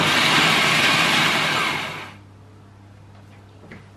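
Food processor motor switched on, grinding dry oats with cocoa powder and spices into a powder. It starts suddenly, runs steadily for about two seconds, then winds down.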